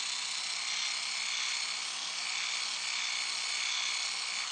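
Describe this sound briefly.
Electric drill running as its bit drills out a plastic rivet in a small plastic battery box: a steady whine in three runs.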